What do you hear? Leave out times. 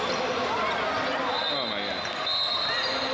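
Youth basketball game on a hardwood gym court: a basketball being dribbled amid a steady din of spectators' and players' voices.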